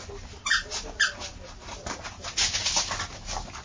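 Miniature schnauzer puppies play-fighting: two short, sharp, high yips about half a second in, then a flurry of quick scuffling sounds near the end.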